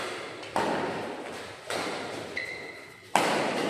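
Badminton rackets striking a shuttlecock back and forth in a doubles rally: about five sharp hits, echoing in a large hall, the loudest a little over three seconds in.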